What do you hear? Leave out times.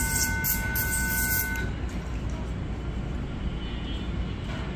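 Steady low background hum.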